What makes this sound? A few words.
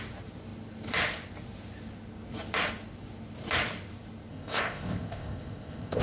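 knife cutting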